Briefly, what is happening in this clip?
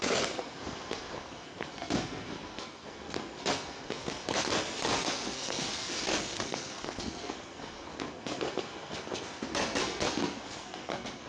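Many fireworks going off at once: an irregular string of bangs and crackles.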